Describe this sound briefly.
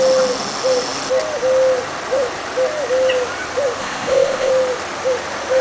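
A bird calling.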